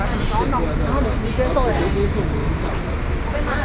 Xihuan Rd., Xihu Township - In front of the beverage store
In front of the beverage store, Traffic Sound, Zoom H4n+ Soundman OKM II, Best with Headphone( SoundMap20140104- 3b )
Changhua County, Taiwan, 4 January 2014, 20:18